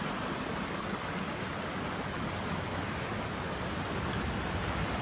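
Rain-swollen creek running over rocks: a steady rush of water.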